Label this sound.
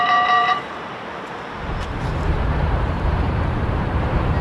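crossing bell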